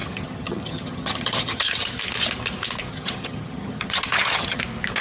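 Crinkling of LEGO Minifigures plastic blind-bag packets as a hand picks through them: scattered short rustles that get louder about four seconds in.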